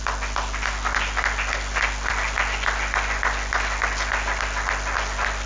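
Audience clapping in unison in a steady rhythm, about three claps a second, with looser clapping underneath.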